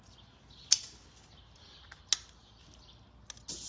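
Two sharp clicks from metal tongs, then, near the end, a steak laid on the grate of a Weber Lumin electric grill set on high, at about 575°F, starts searing with a sudden steady sizzle.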